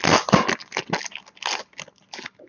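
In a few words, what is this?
card pack wrapper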